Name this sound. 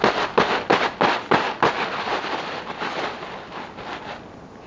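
knocking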